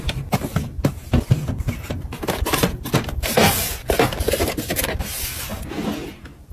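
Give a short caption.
Plastic makeup compacts and small cardboard skincare boxes being set down and tucked into organiser drawers and onto a shelf: a run of light clicks and taps.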